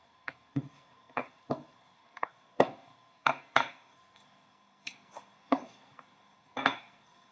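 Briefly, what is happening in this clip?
A small plastic rolling pin and hands rolling out and handling a piece of fondant on a work bench: a string of irregular, sharp taps and knocks, more than a dozen.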